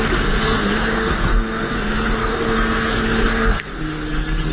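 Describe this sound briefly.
Sea-Doo HX jet ski's two-stroke engine running at full throttle, over the hiss of spray and wind.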